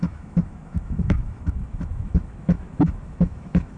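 Sledgehammer striking a large rubber tractor tire again and again, a quick series of smacking thuds, several a second at the fastest.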